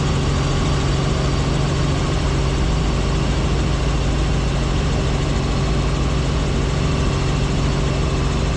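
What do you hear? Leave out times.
Helicopter in flight: the steady, loud drone of its turbine engine and rotor, a low hum with no change in pitch.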